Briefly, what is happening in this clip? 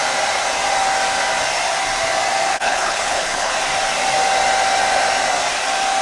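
Remington D3010 hair dryer running on its cool setting, a steady rush of air with a constant whine, blowing wet acrylic paint outward across a canvas.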